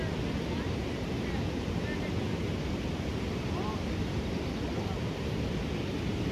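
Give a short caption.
Shallow creek water rushing over rocks, a steady hiss.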